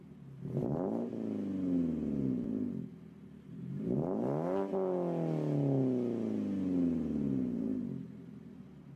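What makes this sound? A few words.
car exhaust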